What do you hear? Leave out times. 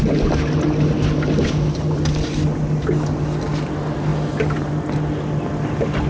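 Steady low hum from a bass boat sitting on the water, with wind and water noise and scattered light ticks.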